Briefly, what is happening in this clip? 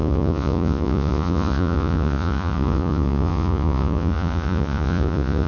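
Steady road and wind noise of a car driving along a paved road, with wind rumbling on the camera's microphone. It is an even, unbroken rush with no gear changes or other events.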